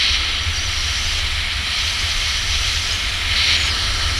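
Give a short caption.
Skis hissing and scraping over snow on a downhill run.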